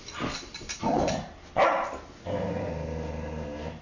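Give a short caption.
Doberman pinscher puppy barking in play: several short sharp barks.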